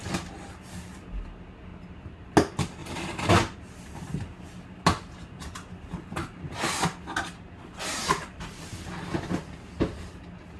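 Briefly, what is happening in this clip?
Cardboard box being cut open and unpacked by hand: scattered knocks, scrapes and rustles of cardboard.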